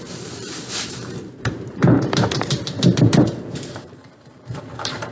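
Rustling, then a quick run of clicks and taps from brownie batter being stirred in a plastic bowl.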